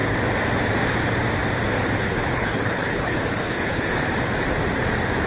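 Rough-sea surf breaking against coastal rocks, with wind: a steady rushing noise.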